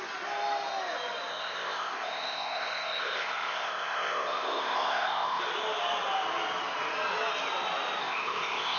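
Football stadium crowd noise: many voices shouting and calling at once in a steady, even din, with no single voice standing out.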